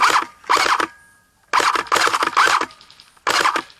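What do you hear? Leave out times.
Airsoft electric rifle firing a string of short full-auto bursts, each a quick rattle of several shots with a whine from the gearbox, with brief pauses between them.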